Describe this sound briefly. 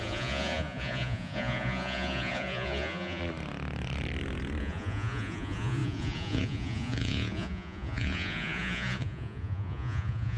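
Motocross bike engines revving on a dirt track.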